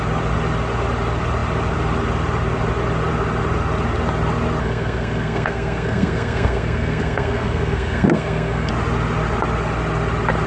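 Steady background hum with a handful of sharp taps and clicks from fingers on a tablet and its folding case; the loudest is a quick double knock about eight seconds in.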